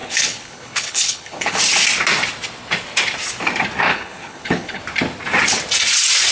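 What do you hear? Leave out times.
Irregular clicks, knocks and clatter of hands and tools working on a car's plastic front bumper and trim.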